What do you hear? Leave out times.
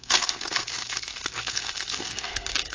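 Plastic booster-pack wrapper of a Magic: The Gathering Double Masters VIP pack crinkling as it is opened and handled, a rapid run of small crackles.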